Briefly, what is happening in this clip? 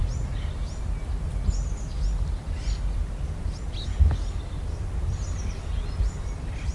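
Several birds singing, with a steady stream of short, high chirps and trills, some rapidly repeated, over a constant low background rumble.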